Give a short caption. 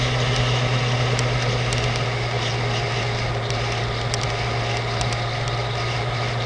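Suzuki GSX-R750 K5's inline-four engine running steadily at a constant cruise, with wind noise on the microphone.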